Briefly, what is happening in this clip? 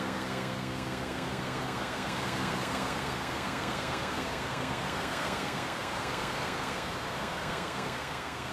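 Heavy rain beating on a roof, a steady hiss, with the last chord of an upright piano ringing on quietly underneath.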